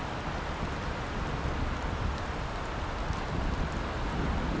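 Wind buffeting the microphone in uneven low gusts over a steady rushing hiss.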